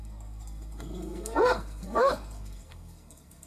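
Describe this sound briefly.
Large Turkish shepherd dogs barking at sheep beyond the fence.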